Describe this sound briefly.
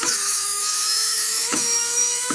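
Small electric power drill running with a steady high-pitched whine, backing a servo mounting screw out of the plywood servo tray, with a few clicks along the way.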